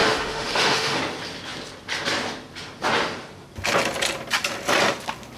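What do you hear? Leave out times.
Skilsaw table saw on its red steel stand, newly fitted with caster wheels, being rolled across concrete: the casters rumble and the stand and saw rattle.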